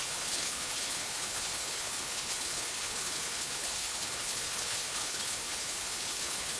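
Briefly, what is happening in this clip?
A loud, steady hiss.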